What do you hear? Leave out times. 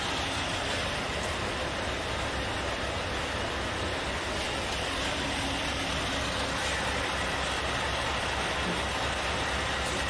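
Scania S730's 16.4-litre V8 diesel engine idling steadily, with a low, even, fast-pulsing sound.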